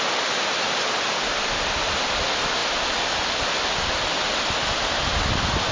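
Steady rushing of a rocky river's rapids, heard from high above on a bluff. Near the end, gusts of wind buffet the microphone with low rumbles.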